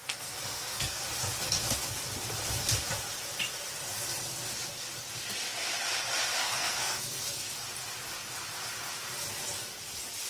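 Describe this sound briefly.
Hand-held shower head spraying water in a steady hiss, with scattered sharp splashes and patters as the spray strikes a blue-and-gold macaw's wet feathers, a plastic bucket and the bathtub.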